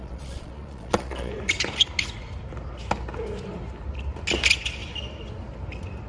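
A tennis rally on a hard court: sharp pops of rackets striking the ball and the ball bouncing, a second or two apart, with brief shoe squeaks and scuffs between, over steady stadium crowd noise.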